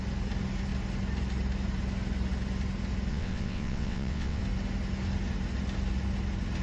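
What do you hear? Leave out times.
Bus engine running with a steady low hum under an even layer of noise.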